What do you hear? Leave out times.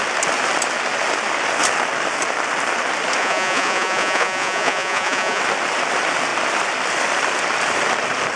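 Heavy rain pouring steadily onto the ground and tarps, a constant even hiss.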